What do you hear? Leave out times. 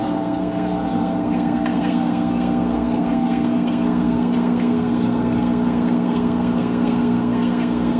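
Aquarium pump humming steadily, with water trickling and light dripping.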